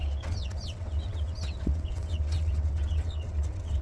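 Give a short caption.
Jumbo brown Coturnix quail calling, with many short, high chirps scattered throughout over a low rumble.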